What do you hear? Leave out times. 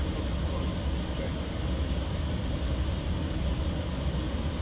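Steady, loud cockpit noise of an airliner in flight, mostly deep air and engine rumble, with no change in level.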